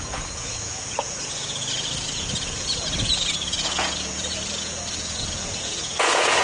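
Outdoor ambience of birds giving repeated short trilling calls over a steady high insect drone. Near the end comes a brief, loud rush of noise, the loudest sound here.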